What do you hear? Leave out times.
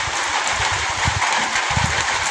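Steady downpour of rain on garden plants and into a water-filled rain barrel.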